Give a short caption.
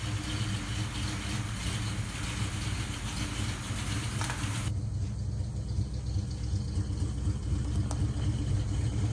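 Ford 302 V8 in a 1966 Mustang idling steadily.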